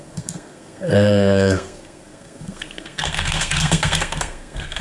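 Computer keyboard typing, a quick run of key clicks from about three seconds in, with a few more near the end. About a second in there is a short voiced hum.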